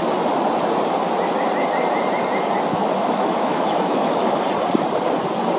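Steady outdoor rushing background noise. About a second in comes a faint quick trill of about eight short high notes.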